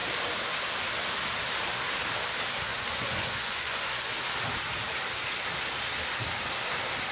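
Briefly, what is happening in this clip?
Steady rushing and splashing of churning swimming-pool water, from a water jet foaming the surface at the pool's edge.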